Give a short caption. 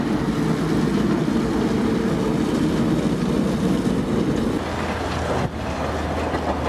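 Plow truck passing with its front plow blade down on the snowy road.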